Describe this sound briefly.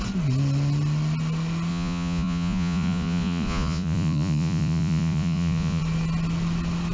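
Volvo 240 Turbo's turbocharged four-cylinder engine heard through the intake from the engine bay while driving: a steady cruise note.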